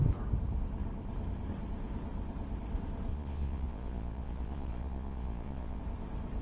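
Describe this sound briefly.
Sailing yacht's engine idling with a steady low rumble, wind buffeting the microphone.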